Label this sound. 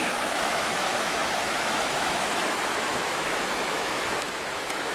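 river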